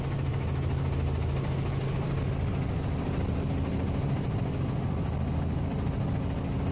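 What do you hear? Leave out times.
Helicopter in flight heard from inside the cabin: the loud, steady drone of the engine and rotor, with a strong low hum.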